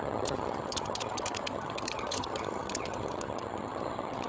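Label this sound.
plastic packet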